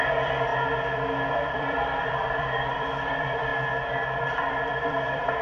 Kottbusser Tor, Kreuzberg, Berlin - railing, metal structures, contact